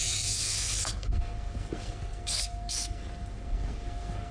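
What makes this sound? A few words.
spray can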